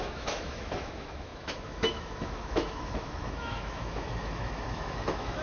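Passenger train coach rolling slowly as the train pulls out of a station: wheels knocking over rail joints and points at irregular intervals over a steady low rumble.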